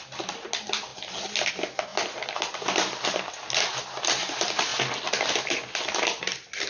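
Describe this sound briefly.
Plastic and paper wrapping crinkling and rustling in dense, irregular crackles as small model crane parts are pulled from a styrofoam packing tray and unwrapped.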